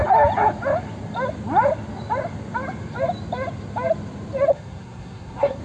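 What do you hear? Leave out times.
Hunting hounds baying.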